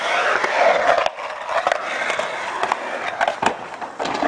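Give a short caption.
Skateboard wheels rolling on concrete, with repeated sharp clacks of the board popping and landing.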